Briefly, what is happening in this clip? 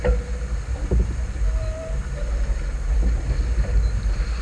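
Wind buffeting the microphone aboard a sailboat under sail, a steady low rumble that swells and eases, mixed with the rush of water along the hull.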